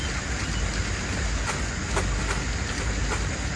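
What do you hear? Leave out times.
Wind buffeting the microphone on an open shoreline: a steady low rumble.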